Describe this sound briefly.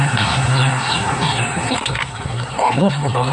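Yard ambience of birds chirping rapidly and chickens clucking.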